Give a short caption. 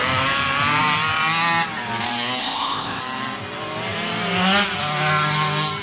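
Several small 50cc two-stroke motocross bikes racing, their high-pitched engines revving up and falling back over and over as they pass and change gear.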